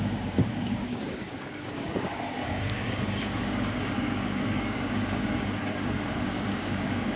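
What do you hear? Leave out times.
2008 Ford F-150 pickup's engine idling steadily, heard from inside the cab.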